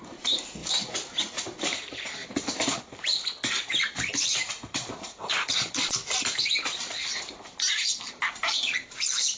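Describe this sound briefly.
Budgerigar chattering: a rapid, continuous run of short chirps, warbles and clicks.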